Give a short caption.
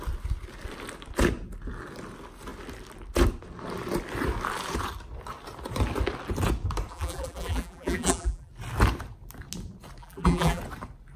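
Hands squeezing, folding and stretching a large mass of glossy slime mixed with clay, giving irregular sticky crackles and snaps.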